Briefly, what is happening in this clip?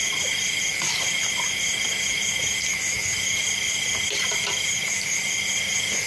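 Insects chirping without pause.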